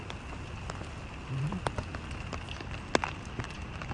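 Light rain falling, a faint steady patter with scattered single drops ticking sharply.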